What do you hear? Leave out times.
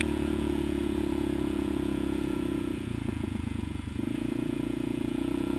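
ATV engine running steadily, heard from on board the machine, with some clatter from riding over rough ground.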